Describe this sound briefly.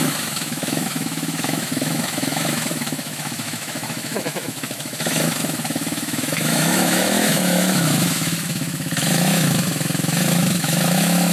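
Three-wheeled ATC's single-cylinder engine revving in rises and falls as it churns through deep mud and water, with its muffler underwater.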